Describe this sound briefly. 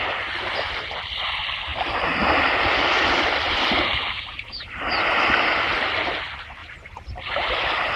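Small waves of a calm sea lapping and washing up a sandy beach.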